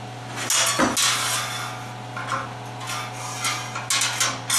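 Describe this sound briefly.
Metal clinks, knocks and scrapes of a hose reel's steel parts being handled as the reel is taken apart and the crank handle's axle tube is worked out of the drum.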